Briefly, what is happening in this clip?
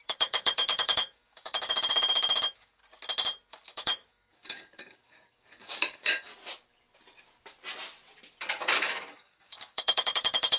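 Blacksmith's hand hammer striking a hot iron brake bar on an anvil in fast runs of blows, the anvil ringing with each run.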